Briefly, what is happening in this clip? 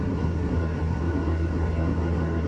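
Steady cabin noise of a Boeing 737 airliner in flight, heard from a window seat over the wing: a deep, even jet-engine and airflow rumble with a thin steady high tone on top.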